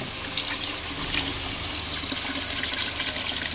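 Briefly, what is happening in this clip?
Cooked beef trotters and their broth poured from one aluminium pot into another pot of spiced broth.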